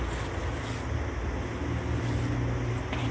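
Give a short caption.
Steady low rumble under a broad hiss.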